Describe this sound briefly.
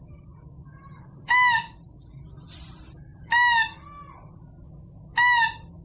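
Hunter's lure call for mouse-deer (kancil).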